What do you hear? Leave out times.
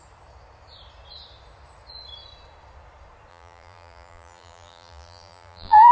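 Birds chirping and twittering on and off in high, short phrases.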